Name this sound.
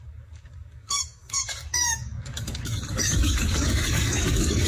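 dog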